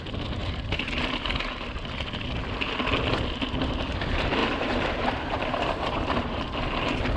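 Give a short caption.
Steady rushing wind noise on the microphone, with an even low hum underneath.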